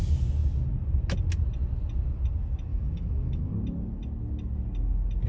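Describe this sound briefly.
Car driving on an expressway, heard from inside the cabin as a steady low road rumble.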